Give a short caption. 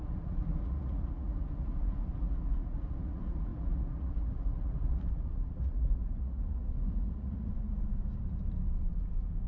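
Cabin road noise of a car driving on wet pavement.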